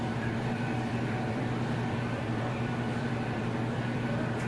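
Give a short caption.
Steady low electrical hum of the powered vending machine's refrigeration unit running.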